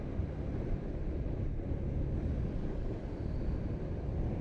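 Steady low rumble of wind and road noise on a helmet-mounted GoPro Hero5 Session's microphone while riding a motorbike.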